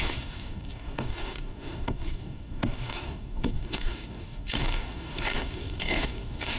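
A digging tool chopping into the ground: five sharp strikes less than a second apart, with softer noises between them.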